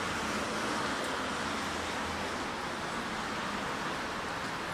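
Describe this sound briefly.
Steady city street traffic noise from cars and other vehicles passing.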